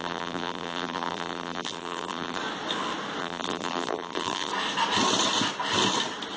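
Sewing machine stitching a collar seam slowly, with fabric handled under the presser foot. Two single sharp clicks, then louder, uneven machine and fabric noise over the last two or three seconds.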